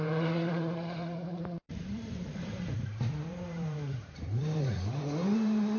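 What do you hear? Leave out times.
Rally cars driven flat out past the spectators, their engines revving hard and dropping sharply at each gear change and lift, in three separate passes cut together.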